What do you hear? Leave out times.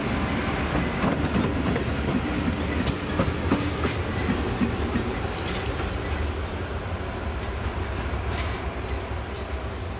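SRT GEA-class diesel-electric locomotive No. 4538 running light at low speed: a steady diesel engine rumble with wheels clicking over rail joints and points.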